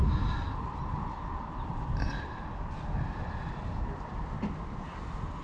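Low, steady outdoor background noise with a faint steady tone, and a brief faint higher sound about one and a half seconds in.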